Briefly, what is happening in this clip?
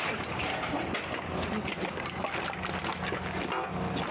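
Footsteps, crunching debris and gear rattling as someone walks close behind another person with a pack, many short irregular clicks and scrapes, over a steady low hum.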